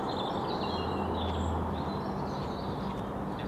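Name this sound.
birds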